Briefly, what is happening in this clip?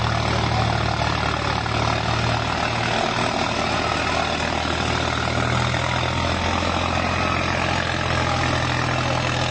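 Diesel tractor engines running steadily under heavy pulling load, with the low engine note shifting slightly in pitch a couple of times.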